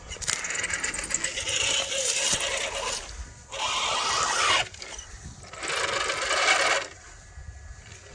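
Scale RC rock crawlers' electric motors and gear drivetrains whirring in three bursts as the trucks crawl over rock, with tyres scraping.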